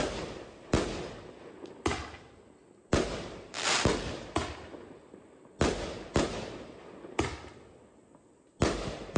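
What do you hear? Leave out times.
Great Grizzly War Dogs 16-shot 500-gram fireworks cake firing.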